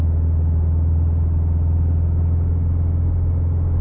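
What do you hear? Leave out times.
A 1954 Volkswagen Beetle's 36 hp air-cooled flat-four engine running under way.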